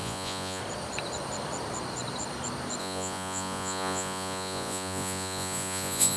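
Outdoor background with a high, thin chirp repeated evenly about four to five times a second, growing a little louder before it stops after about four seconds. A couple of sharp clicks come near the end.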